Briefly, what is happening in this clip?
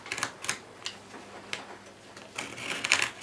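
A snap-off craft knife cutting thin wood for a matchstick model: a run of sharp, irregular clicks and short scrapes as the blade bites and drags through the wood.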